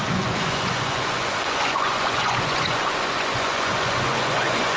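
Steady rush of river water with wind on the microphone, and a few faint splashes at the water's edge as a carp is slipped back into the river.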